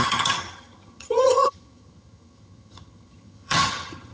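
A partly filled plastic water bottle flipped onto a wooden table lands with a sharp thunk just after the start, a short rising exclamation follows, and a second thunk near the end, after which the bottle stands upright.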